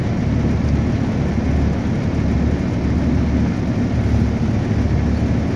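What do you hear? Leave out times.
Steady low rumble of a passenger river boat's engine under way, with the wash of the water, heard from the open top deck.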